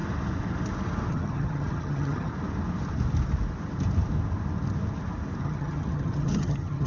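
Car being driven: a steady low rumble of road and engine noise that starts abruptly.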